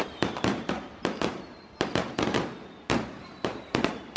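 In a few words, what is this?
fireworks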